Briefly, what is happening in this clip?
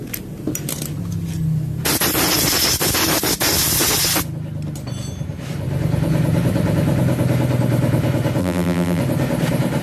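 Ratchet handle clicking as a tap is turned to cut a thread into a drilled bolt hole in a motorcycle engine case.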